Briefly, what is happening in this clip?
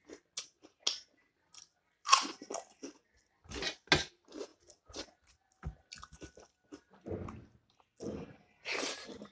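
A person chewing and crunching a mouthful of food, in irregular bursts of crackly sound.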